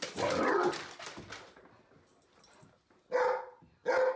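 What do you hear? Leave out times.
Basset hound playing: scattered clicks and scuffling.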